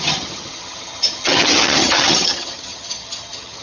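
A thin plastic garment cover being pulled down over a freshly cleaned dress: one loud rustling swish of plastic about one and a half seconds in, lasting under a second, with lighter handling rustles before it.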